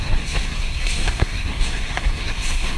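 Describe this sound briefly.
Nordic skis gliding and scraping over groomed snow in a repeated swish, over a low rumble.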